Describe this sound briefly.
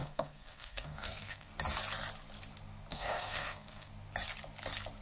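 Hands squeezing and kneading a wet mixture of chopped meat, onion, egg and bread in an enamel bowl: a rapid run of small squelches.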